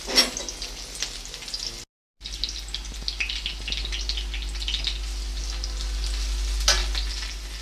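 Chopped onions sizzling in hot oil in a kadai, with a metal spatula clicking and scraping against the pan as they are stirred. The sound drops out briefly twice.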